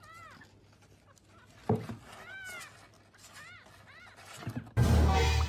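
A kitten mewing: about four short, high calls that rise and fall. A sharp knock comes about one and a half seconds in, and a louder rush of noise starts near the end and stops abruptly.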